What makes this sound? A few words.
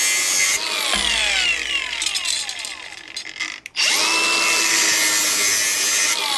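angle grinder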